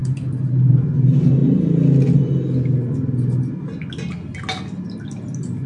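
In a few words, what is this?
slate scraping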